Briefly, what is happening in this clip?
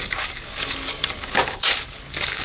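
Crinkling and rustling of paper and plastic being handled.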